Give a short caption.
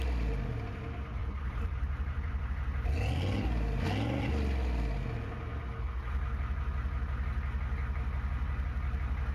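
Exhaust of a 1992 Chevy's 6.2L V8 diesel, running through a 3-inch pipe, a Flowmaster 40 muffler and a 4-inch tailpipe.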